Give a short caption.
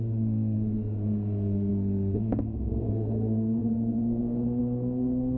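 BMW S1000RR inline-four engine and exhaust running under the rider at moderate revs, its pitch sliding slowly down and up with the throttle.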